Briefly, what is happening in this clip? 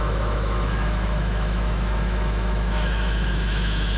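Engine-driven air compressor of a mobile sandblasting rig running with a steady low drone.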